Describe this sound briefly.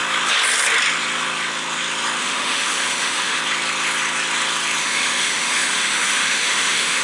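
Pressure washer running.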